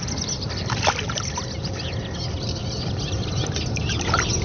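Shallow margin water trickling and slopping with small splashes as a large mirror carp is held in it and released, with birds chirping steadily over the top.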